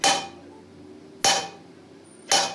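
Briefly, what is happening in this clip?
Hammer blows on metal.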